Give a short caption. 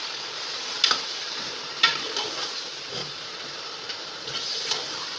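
Raw mutton pieces sizzling in hot oil and fried onions in a large aluminium pot, stirred with a metal ladle that clinks against the pot now and then.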